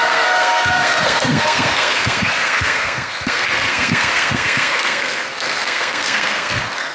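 Audience applauding with some cheering, starting suddenly and dying away over several seconds.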